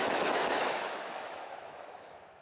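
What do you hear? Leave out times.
Red Lantern Air Attack 200-gram fireworks cake firing its last shots.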